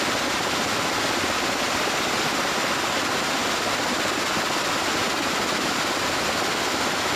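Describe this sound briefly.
River rapids rushing.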